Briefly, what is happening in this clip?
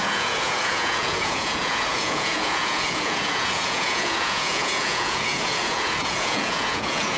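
Container freight train hauled by an EF210 electric locomotive passing close by: a steady, loud rush of wheels and wagons rolling over the rails with rhythmic clatter.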